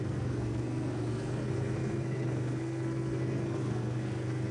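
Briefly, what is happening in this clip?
ATV engine running steadily at low speed, heard from on board the quad, its pitch drifting slightly up and down as the throttle changes.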